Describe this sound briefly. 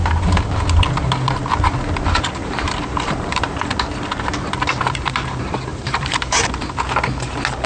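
Small scattered clicks and rattles of hands handling an e-bike conversion kit's cables, plastic connectors and cable ties, with a few sharper snaps.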